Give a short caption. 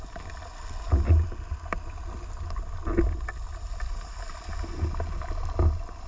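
Underwater sound picked up by a camera in a waterproof housing during a night dive: a muffled low rumble with irregular knocks and thuds. Three brief dropouts occur where the clips are cut.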